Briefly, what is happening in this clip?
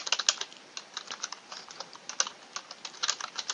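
Typing on a computer keyboard: a fast, irregular run of key clicks as a line of text is entered.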